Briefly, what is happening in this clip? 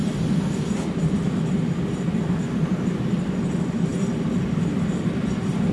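Steady rolling noise of a passenger carriage behind a steam locomotive.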